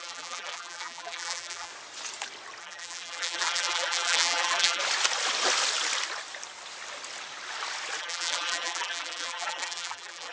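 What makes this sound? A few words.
river water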